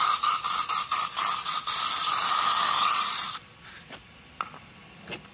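Aerosol can of OFF! bug spray spraying onto a headlight lens: a continuous hiss that wavers in strength, cutting off abruptly about three and a half seconds in. A few light clicks follow.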